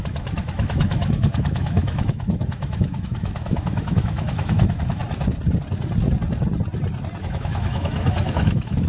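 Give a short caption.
A boat's engine idling steadily with a low rumble, voices mixed in.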